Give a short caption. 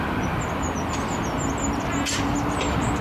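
A third-rail suburban electric multiple unit pulling away from the platform, its motors humming and wheels running on the rails, easing off a little as it recedes. Birds chirp throughout.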